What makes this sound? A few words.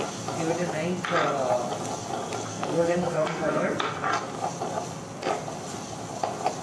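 frying pan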